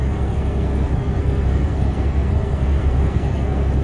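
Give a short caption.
Steady low drone of a Mercedes-Benz Actros lorry's diesel engine and tyre noise, heard inside the cab while cruising at motorway speed.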